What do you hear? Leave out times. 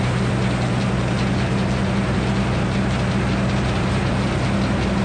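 Circular sawmill running steadily, its drive and big blade giving an even low hum with no rise or drop and no cut through the wood.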